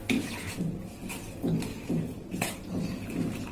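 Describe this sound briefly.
Steel spoon stirring boneless chicken in an egg and cornflour marinade in a stainless steel bowl.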